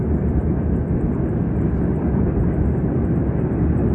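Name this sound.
background noise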